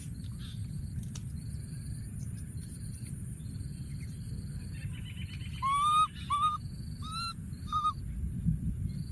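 A baby macaque giving four short, high calls in quick succession starting about five and a half seconds in, each rising and then levelling off. Underneath run a steady high insect drone, short repeated insect chirps and a low rumbling noise.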